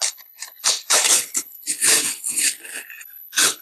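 A paper shipping label and its tape being peeled and torn off a cardboard box, in a series of short, irregular rips.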